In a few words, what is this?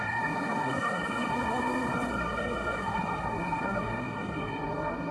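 ambulance siren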